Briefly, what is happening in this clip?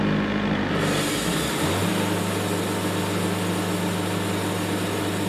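Wood-Mizer LT70 portable bandsaw mill running steadily.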